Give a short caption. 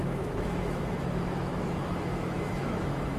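Steady city background noise: a wash of distant traffic with a constant low hum beneath it.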